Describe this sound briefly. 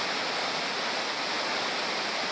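A waterfall's water pouring over rock and churning into white foam close by: a steady, loud rush of water.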